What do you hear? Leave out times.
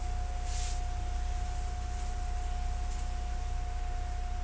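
MAZ-105 city bus running on the road, heard from inside the cabin.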